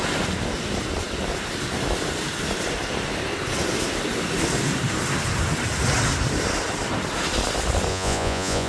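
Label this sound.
ocean waves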